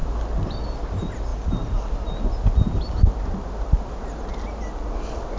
Olsztyn, Jezioro Długie - 'Dlugie' lake